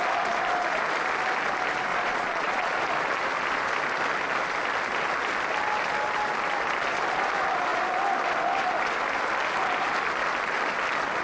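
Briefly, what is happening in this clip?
Live theatre audience applauding steadily, with a few faint voices calling out above the clapping.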